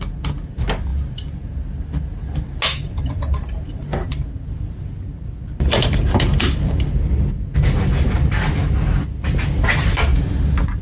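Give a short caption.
Light metal clicks, taps and a few short clinks as a piston is fitted over a connecting rod's needle bearing and its wrist pin is pushed through.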